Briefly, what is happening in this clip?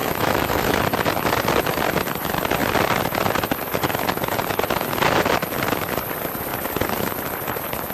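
Heavy, crackling wind noise from the airflow buffeting a camera mounted under a Piper Cherokee's wing at speed.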